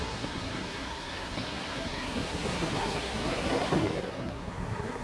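Ocean surf washing onto the beach, mixed with wind buffeting the microphone. The hiss of the surf thins out near the end while the wind rumble carries on.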